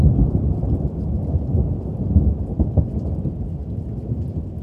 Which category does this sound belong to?
Sound effects > Natural elements and explosions